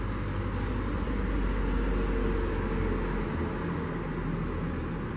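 Distant city road traffic: a steady rumble and hiss that swells a little in the middle and eases off near the end.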